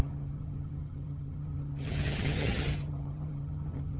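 Steady low electrical hum, with a rush of noise lasting about a second around the middle.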